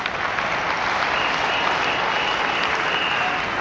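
An audience applauding, swelling over the first second and then holding steady.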